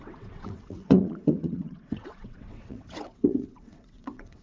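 Irregular knocks and clunks of a collapsible hoop crab net and its metal rings bumping against the metal hull of a small boat as the net is handled and lifted over the side. Near the end comes a louder rush of water sloshing.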